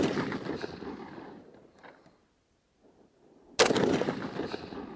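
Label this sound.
rifle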